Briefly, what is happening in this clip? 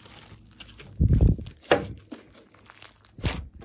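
Hands kneading, stretching and pressing a large lump of glossy slime mixed with glitter and small beads, making irregular squishes and small sharp pops.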